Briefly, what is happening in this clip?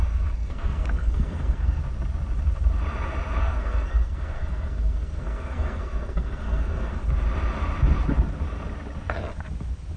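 Sound picked up by a GoPro Hero 3+ inside its sealed waterproof housing: scattered knocks and scrapes on the housing.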